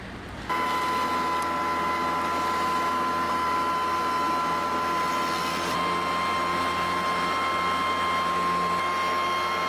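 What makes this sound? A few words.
electric motor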